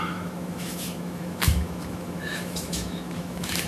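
Scattered short rustles and soft knocks of a person shifting on an exercise mat, the sharpest knock about one and a half seconds in, over a faint steady hum.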